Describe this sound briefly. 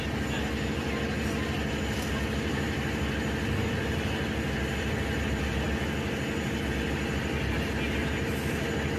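Passenger ferry's diesel engines running steadily under way: a constant low drone with a steady rushing noise over it.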